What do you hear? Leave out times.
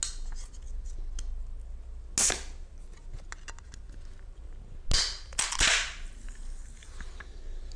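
Sharp clicks and pops from a drink container being handled.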